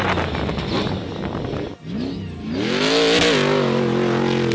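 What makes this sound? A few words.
race truck engine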